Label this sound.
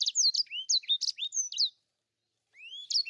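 finch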